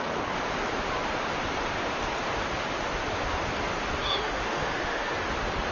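Steady rush of running water, with a few short bird chirps from about four seconds in.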